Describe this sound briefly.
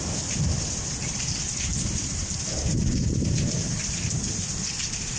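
Steady rain hissing down on clay roof tiles during a thunderstorm, with low rolling rumbles of thunder.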